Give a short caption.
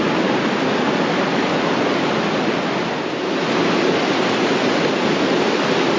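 Ellis River rushing over rock cascades near Glen Ellis Falls: a steady, even sound of white water.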